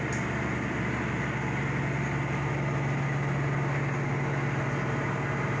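Steady low hum with an even hiss from a reef aquarium's running equipment.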